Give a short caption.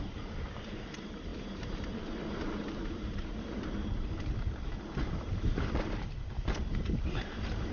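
Trek Remedy 8 full-suspension mountain bike descending a wet trail at speed: tyre noise on the dirt with frequent rattles and knocks of chain and frame over the bumps, and wind buffeting the chest-mounted camera's microphone.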